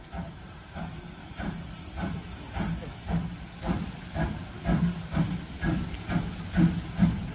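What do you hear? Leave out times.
JNR C12-class 2-6-2 tank steam locomotive pulling away with its cylinder drain cocks open.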